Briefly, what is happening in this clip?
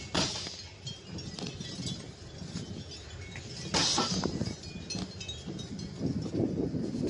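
Punches, knees and kicks landing on a tall hanging heavy bag in bursts of combinations, each strike a sharp thud.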